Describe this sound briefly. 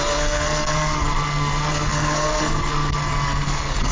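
Honda RS125 single-cylinder two-stroke race engine running hard, heard close up from a camera mounted on the bike, with wind rush. The revs shift with gear changes, hold steady down the straight.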